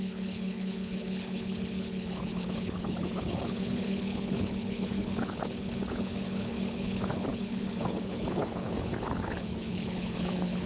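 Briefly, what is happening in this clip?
Fortis Titan tricopter's three SunnySky 1400KV brushless motors spinning Graupner propellers, a steady buzzing hum as heard from a camera on board the craft in low flight.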